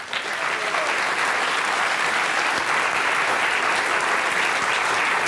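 Audience applauding, swelling up within the first half-second and then holding steady.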